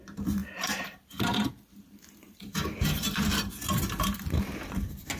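Metal clicks, knocks and light rattling from a bandsaw blade being handled and clamped in a bandsaw blade welder: a couple of separate sharp clicks early, a short pause, then a busier run of small clicks and rattles.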